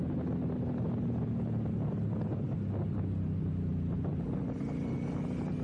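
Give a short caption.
Motorcycle engine heard from the rider's seat under a loud rush of wind: the engine note climbs steadily as the bike accelerates.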